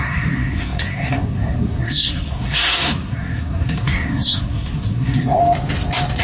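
Small birds chirping now and then in short high calls, over a steady low hum. About three seconds in there is a brief rustle as oyster mushroom clusters are pulled from the plastic grow bags.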